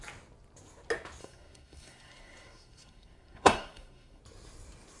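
A spatula scraping sticky cookie dough out of a stainless steel mixing bowl into a metal springform pan. There are a few soft knocks, and one sharp metallic clank about three and a half seconds in.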